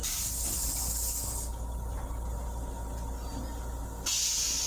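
M7 railcar toilet flushing: two bursts of hissing spray into the stainless-steel bowl, the first about a second and a half long and the second starting about four seconds in, over the steady low rumble of the moving train.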